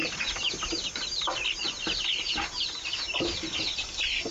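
Chickens clucking and peeping, a busy run of many short, high, falling chirps.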